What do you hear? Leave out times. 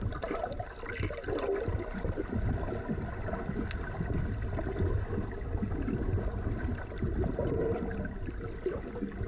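Underwater water noise picked up by a submerged camera: a muffled, uneven low rumble and sloshing, with scattered sharp clicks and pops.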